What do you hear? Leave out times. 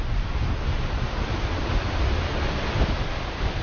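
Wind buffeting the microphone and water rushing past the hull as a motorboat runs at speed.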